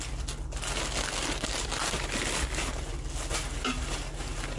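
Plastic zip-top bag being pulled open and handled, the film crinkling, with a couple of sharper clicks, the loudest about four seconds in.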